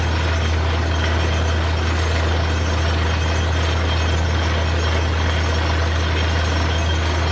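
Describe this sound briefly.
Heavy engine of a borewell drilling rig running at a constant speed, a loud, steady deep hum with no change throughout.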